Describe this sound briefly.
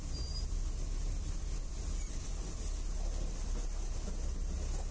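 Sleeper bus's diesel engine and tyres heard from inside the cabin while driving: a steady low rumble with a constant hiss over it.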